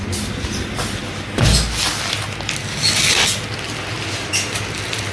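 Handling noise from a phone camera being carried and moved about, over a steady low hum, with a heavy thump about one and a half seconds in and a sharper knock about a second and a half later.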